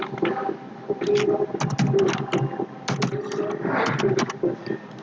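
Computer mouse clicks and keyboard keystrokes: an irregular series of sharp clicks, some in quick runs, over a faint steady hum.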